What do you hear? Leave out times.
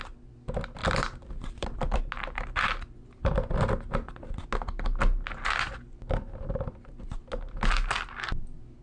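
Small magnetic balls clicking and snapping together as they are handled and pressed into place with plastic cards.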